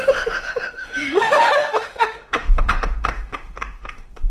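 Several men laughing hard: a loud burst of laughter at the start that breaks into quick, breathy bursts of laughter.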